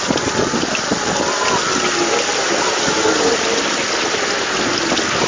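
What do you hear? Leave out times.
Creek water running steadily over the streambed.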